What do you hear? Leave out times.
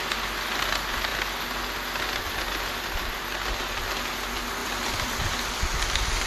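HO-scale model train running on the layout track: a steady rushing noise with wheels clicking over the rail joints.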